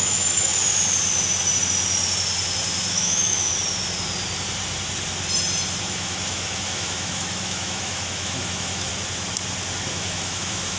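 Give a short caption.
Steady machinery drone with a low hum.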